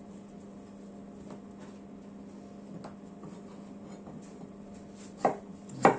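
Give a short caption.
Kitchen knife chopping pears into chunks on a cutting board.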